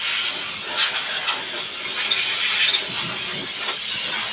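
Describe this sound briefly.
A loud, steady hiss with scattered clicks, like air or spray being released.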